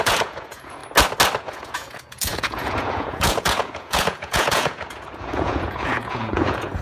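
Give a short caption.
A handgun fired rapidly, mostly in quick pairs, in strings of shots separated by short pauses.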